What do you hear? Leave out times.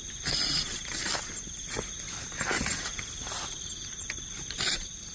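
Night insects, crickets, trilling steadily in several high continuous tones. Over them come scattered rustles and snaps of movement in the undergrowth.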